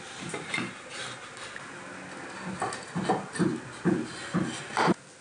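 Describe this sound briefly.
Red-painted pallet-board panels being handled and fitted into a white-painted wooden frame: a string of irregular wooden knocks and clacks.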